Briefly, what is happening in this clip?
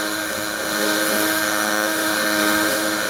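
Hydraulic cylinder welding machine running: a steady mechanical hum with many even overtones over a hiss, with scattered faint clicks.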